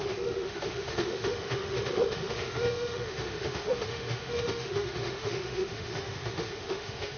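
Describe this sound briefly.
Nankai Kōya Line electric commuter train passing close on the tracks.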